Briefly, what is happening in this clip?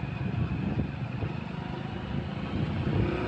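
Old Hero Honda Splendor's small single-cylinder four-stroke engine running steadily as the motorcycle rides slowly along a road, with wind rushing over the microphone.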